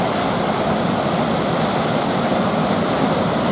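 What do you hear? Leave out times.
The 40 m high Düden Waterfall rushing steadily as it plunges off a cliff into the sea.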